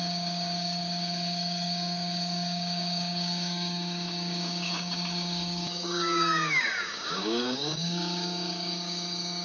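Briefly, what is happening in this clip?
Small DC-motor PCB drill on a stand running steadily while drilling component holes in a printed circuit board.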